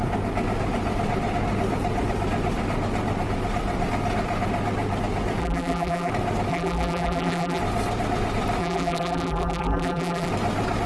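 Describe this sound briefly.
A steady motor-like hum with a constant mid-pitched whine, unchanging throughout, with a few faint clicks.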